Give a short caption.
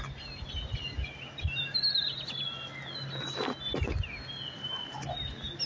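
Wild birds chirping and singing.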